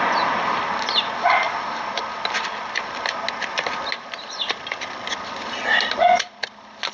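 Sharp metal clicks and taps of pliers and a brake-shoe spring against a drum brake shoe as the spring is hooked on. Short high whines or calls from an animal come in at several points between them.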